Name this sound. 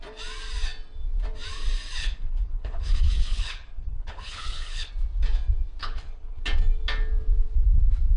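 griddle scraping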